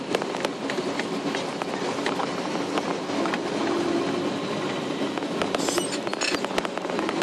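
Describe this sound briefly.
A small motor vehicle travelling along a gravel road: tyres crackling over loose gravel under a continuous rushing noise.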